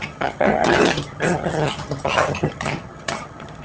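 Maltese dog making playful growling 'gau-gau' noises in several short bursts, dying away about three and a half seconds in.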